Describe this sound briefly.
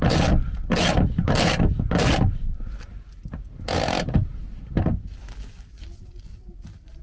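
Hand socket ratchet tightening a bolt through a steel plate into a wooden roof beam.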